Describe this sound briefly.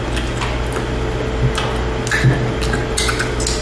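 King crab legs being eaten.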